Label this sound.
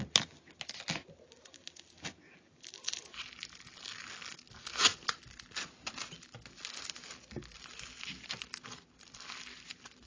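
slime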